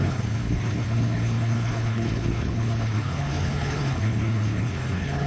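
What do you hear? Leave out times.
Electric server fans on an RC hovercraft running hard: a steady low hum that steps up and down, with a higher whine that rises and falls in pitch over and over as the throttle is worked.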